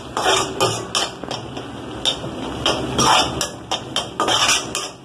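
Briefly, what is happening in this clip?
A steel ladle stirring thick masala paste in a metal kadai.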